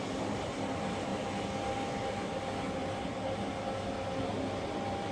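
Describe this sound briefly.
Single-disc rotary carpet shampooing machine running, its motor spinning the pad as it scrubs shampoo into the carpet: a steady hum with a few held tones.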